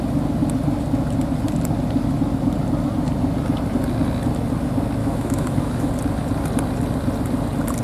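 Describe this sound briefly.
Steady low mechanical hum that does not change, with faint scattered ticks over it.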